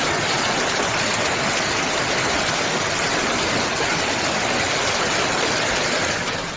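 Hailstorm: hail and heavy rain pelting down on pavement in a loud, steady hiss, with a few sharper clicks of stones striking. It eases slightly near the end.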